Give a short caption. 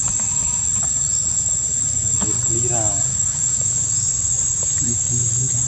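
Steady high-pitched drone of insects.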